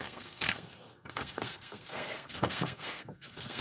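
Lined notebook paper rustling and crackling as it is handled and held up close to the microphone, with irregular small knocks and scrapes.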